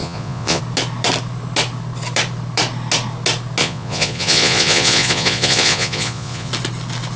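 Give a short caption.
Small clear plastic seed packet crinkling and rustling as it is handled to sprinkle tiny sundew seeds.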